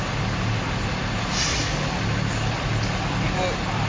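Street traffic: a heavy vehicle's engine running with a steady low rumble, and a short hiss about one and a half seconds in.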